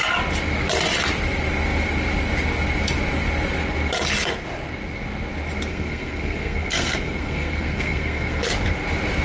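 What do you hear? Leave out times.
A metal spoon clanking and rattling against a large stainless-steel mixing bowl as glass noodles are tossed by hand, with a handful of sharp clinks at irregular intervals over a steady background hum.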